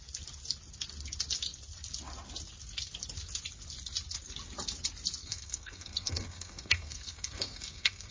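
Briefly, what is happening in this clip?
Water trickling and dripping over sandstone rock. It makes a continuous patter of many small, irregular drips and splashes.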